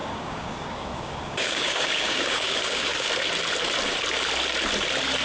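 Water trickling and splashing from an outdoor fountain, a steady hiss that comes in abruptly about one and a half seconds in, after a low outdoor rumble. It ends with a short click and cuts to silence just before the end.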